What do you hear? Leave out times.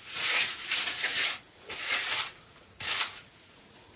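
A steady high-pitched insect chorus, with two long stretches of rough scraping and several sharp knocks from hand work with building materials.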